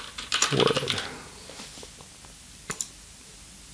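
A few faint computer keyboard keystrokes and one sharp click, about three seconds in, against near silence while a typo in a text label is retyped.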